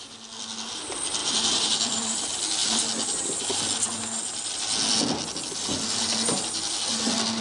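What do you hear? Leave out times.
Automatic double-sided bottle labeling machine running.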